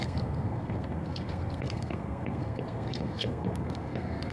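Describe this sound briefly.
Scattered small clicks and crinkles of hands wrapping sticky tape around the cut ends of rattail cord.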